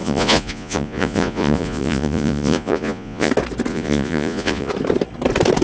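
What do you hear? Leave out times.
Screws being taken out of the plastic back casing of a DeLonghi Magnifica ESAM3300 espresso machine with a hand screwdriver: irregular clicks, scrapes and small clinks of the driver, screws and housing.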